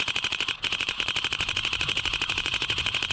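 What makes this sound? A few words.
paintball marker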